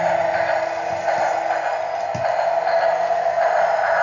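Battery-powered Bump 'n' Go toy train driving across a tile floor: a steady whir from its motor and drive wheels, with a faint knock about two and a half seconds in.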